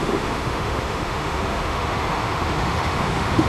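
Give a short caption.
Ocean surf washing in.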